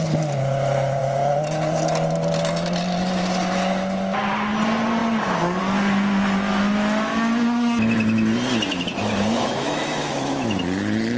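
Rally cars driven hard on a gravel stage, a Mitsubishi Lancer Evolution among them: engines revving high, their pitch climbing and dropping with gear changes and lifts, over the hiss of gravel under the tyres. The sound changes abruptly twice as one car follows another.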